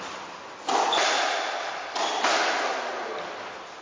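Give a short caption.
Squash ball hits echoing in a glass-backed squash court.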